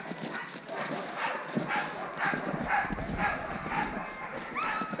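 A team of harnessed sled dogs barking and yipping over one another in quick repeated calls, with a rising whine near the end.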